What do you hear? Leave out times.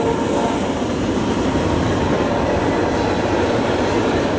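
CSX freight locomotive sounding its horn in long blasts as it approaches.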